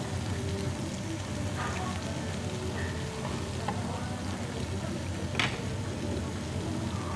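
Pork belly and rice cakes sizzling steadily on a Korean barbecue grill pan, with a few light clicks of utensils and one sharp clink a little past the middle.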